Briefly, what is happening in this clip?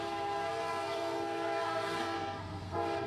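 Multi-chime air horn on a GE C40-8W diesel locomotive leading a CSX freight, sounding long blasts for a grade crossing as the train comes up and passes, over the rumble of the diesel.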